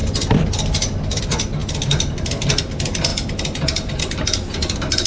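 A heavy-duty ratchet strap being cranked, its pawl clicking in a rapid, uneven run as the strap is tightened to pull a car off a trailer.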